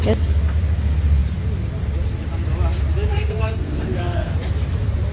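Street ambience: a steady low traffic rumble with indistinct voices of people nearby. There are a couple of sharp clicks less than half a second in.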